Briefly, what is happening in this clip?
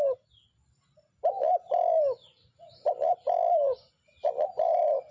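Spotted dove cooing over and over.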